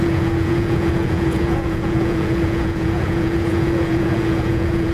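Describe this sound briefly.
Steady cabin noise of a Boeing 787 taxiing, heard from a window seat over the wing: a low rumble with a steady droning hum from the engines and cabin systems.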